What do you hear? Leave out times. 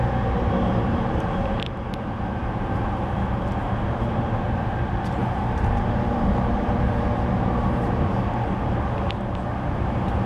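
Cabin running sound of a Tokaido Line E231 series suburban electric train, equipment-renewed with a Hitachi IGBT-VVVF inverter, travelling at speed. A steady rumble of wheels on rail carries a few steady tones, with a handful of sharp clicks scattered through.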